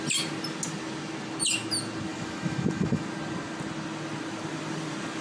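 Pet otter giving two short, high-pitched squeaks about a second apart, the second sliding down in pitch, followed by a few soft low sounds, over a steady low hum.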